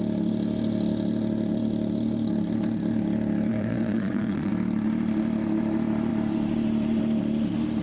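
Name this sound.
aircraft engine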